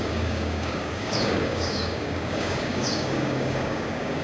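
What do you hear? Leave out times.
Steady low rumble of traffic.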